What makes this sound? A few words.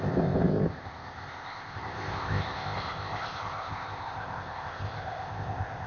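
tractor engine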